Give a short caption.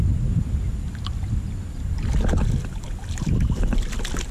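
Low wind rumble on the microphone.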